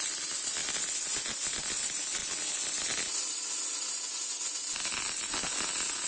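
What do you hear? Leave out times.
Electric arc welding on steel.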